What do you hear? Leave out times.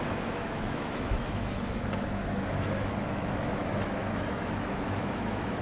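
Steady rumble and low hum of the double-decker express train, heard from its coach just after the departure horn.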